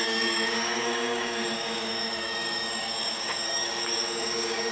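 Tricopter's electric motors and propellers running steadily in flight: a buzzing propeller hum with a thin high whine above it, the pitch wavering slightly as the throttle changes.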